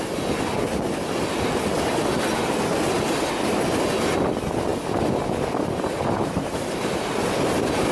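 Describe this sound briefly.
Empty Norfolk Southern ethanol tank cars rolling past close by: a steady rumble and rattle of steel wheels on rail, with repeated sharp clacks as the wheels pass.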